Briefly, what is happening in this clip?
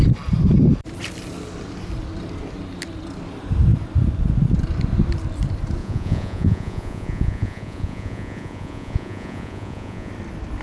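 Wind rumbling on an action-camera microphone, with handling noise and a few sharp clicks as a baitcasting rod and reel is worked.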